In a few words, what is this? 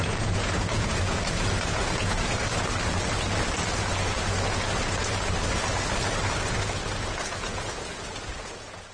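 rain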